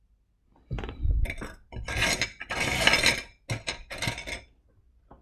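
Pieces of rough opal being raked and stirred by fingers in a dish, clinking and rattling against each other and the dish for about three and a half seconds, starting about a second in. One faint click follows near the end.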